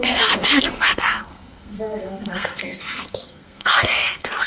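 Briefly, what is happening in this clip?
A person whispering in two short stretches, with quieter spoken words between them.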